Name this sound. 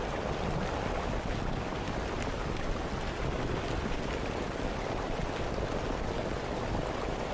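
rain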